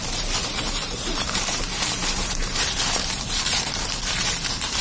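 Thin plastic bags crinkling and rustling as they are handled, an irregular run of small crackles.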